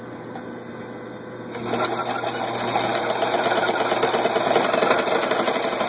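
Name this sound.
sewing machine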